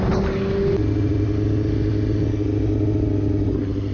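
Motorcycle engine running while riding, with wind noise on the microphone. The engine note steps down about a second in, then holds steady.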